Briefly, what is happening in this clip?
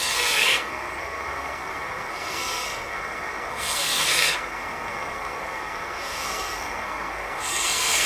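Heavy breathing of a man doing five double-kettlebell squats: on each rep a quieter breath.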